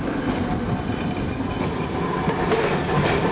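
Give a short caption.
Electric tram running along its rails, with scattered clicks from the wheels and track.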